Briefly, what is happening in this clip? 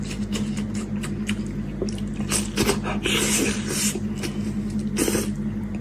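Close-miked eating: a person biting, chewing and gnawing meat and cartilage off pieces of a braised animal head, with irregular wet clicks and crunches throughout. A steady low hum runs underneath.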